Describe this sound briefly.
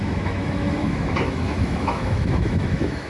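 Demolition machinery rumbling while a building is torn down.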